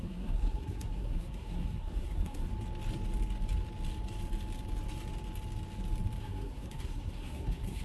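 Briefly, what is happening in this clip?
Steady tyre and road noise from inside an MG ZS EV electric car driving on a wet road in heavy rain, with rain on the car. A thin, steady high tone runs underneath.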